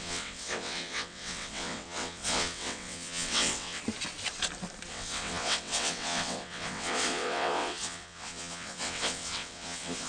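Four-week-old bullmastiff puppies eating together from one bowl: a steady, irregular run of wet lapping, chewing and smacking clicks.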